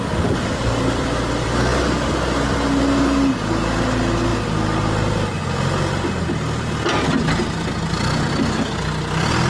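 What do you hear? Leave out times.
John Deere 410E backhoe loader's turbo diesel engine running under varying load as the machine is driven and its loader worked.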